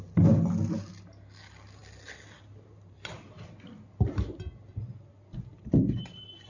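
A knife peeling and slicing a ripe mango by hand over a plate, with four dull knocks of fruit and knife handled against the plate and table, the first the loudest.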